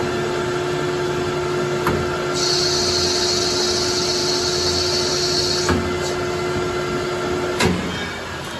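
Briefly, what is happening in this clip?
Metal lathe spindle starting up and running with a steady hum.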